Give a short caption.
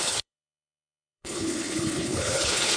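Sliced onions frying in hot oil in a pan, a steady sizzling hiss.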